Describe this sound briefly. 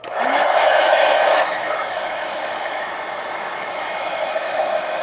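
Handheld heat gun blowing, drying a wet acrylic paint wash on a colouring-book page.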